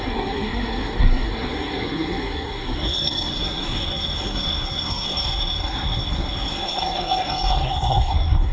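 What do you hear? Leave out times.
London Underground S7 stock train braking into the platform.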